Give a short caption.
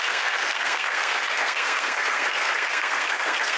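Audience applauding.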